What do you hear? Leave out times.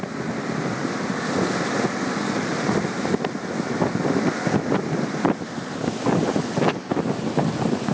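Centurion Falcon Barefoot ski boat's engine running under way, with the rush of its churning wake and wind buffeting the microphone.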